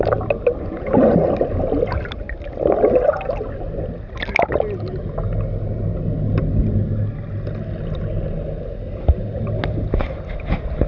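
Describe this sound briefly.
Muffled water sound heard through an underwater camera housing: gurgling and sloshing with a steady low hum, broken by several louder splashes.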